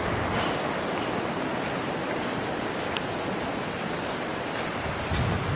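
River water rushing steadily over rocks, a constant wash, with a few faint taps and rustles.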